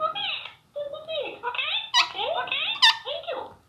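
Indian ringneck parakeet chattering in quick, high, squeaky talk-like babble, with two sharp shrill squawks about two and three seconds in.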